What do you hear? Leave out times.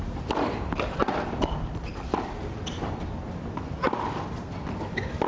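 Tennis rally on a hard court.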